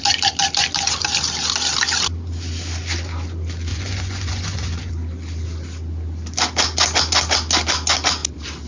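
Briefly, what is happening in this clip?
Cake batter being mixed in a stainless steel bowl.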